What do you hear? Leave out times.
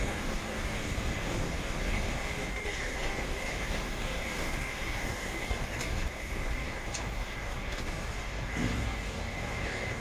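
Suzuki V-Strom 1000 V-twin motorcycle under way, heard from the rider's helmet camera: steady wind and road noise with the engine's pitch slowly drifting and falling as the rider rolls on and off the throttle.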